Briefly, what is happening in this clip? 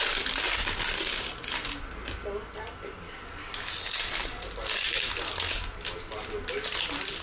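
Foil wrappers of Topps Chrome baseball card packs crinkling and tearing as they are peeled open by hand, in two spells.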